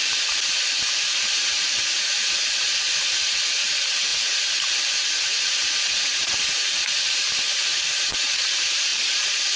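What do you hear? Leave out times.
Steady high hiss of recording noise, with a few short clicks and taps of plastic Lego pieces being handled.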